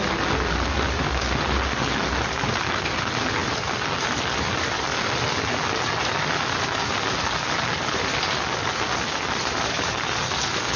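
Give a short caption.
Steady rain falling, a dense hiss made of countless fine drop ticks.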